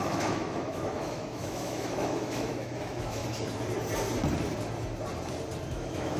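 Bowling alley din: a steady rumble of bowling balls rolling down the lanes. About four seconds in, a sharp thud as a released ball lands on the lane and rolls away.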